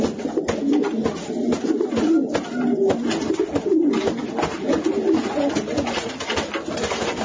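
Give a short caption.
Pigeons cooing continuously, with flurries of wing flapping and wing slaps from a brooding pigeon beating its wings at an intruder beside its nest.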